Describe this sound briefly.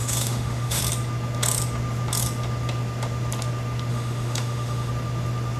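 Hand ratchet wrench clicking in short strokes as it backs out bolts, over a steady low hum.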